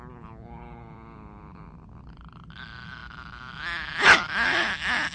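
Small dog growling, quietly and steadily at first, then louder and rougher from about two and a half seconds in, with a sharp loud outburst about four seconds in.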